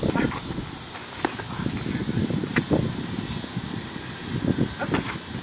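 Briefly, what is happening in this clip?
Boxing gloves landing during sparring.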